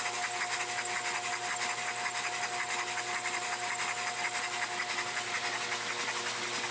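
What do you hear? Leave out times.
Audi V6 engine, bored and stroked to nearly 3 litres, being run in on an engine Simtester: a steady mechanical running sound with a fast, even ticking from the valvetrain and a steady whine.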